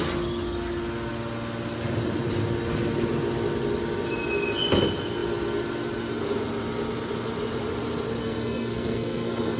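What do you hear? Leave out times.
Hydraulic scrap metal baler's power unit, its electric motors driving the hydraulic pumps, running with a steady hum.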